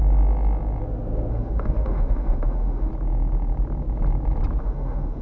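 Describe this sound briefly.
A car's engine and road noise heard from inside the cabin as it drives slowly.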